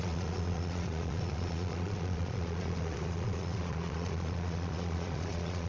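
Semi-truck's diesel engine droning steadily with tyre and road noise, heard from inside the cab while cruising.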